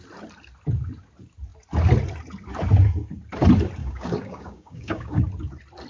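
Irregular splashing and sloshing of water against the side of a boat, with dull knocks, about eight bursts over six seconds.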